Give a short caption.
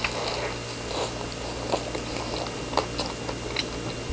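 Biting into a soft microwaved burger and chewing it, faint, with scattered small mouth clicks over a low steady hum.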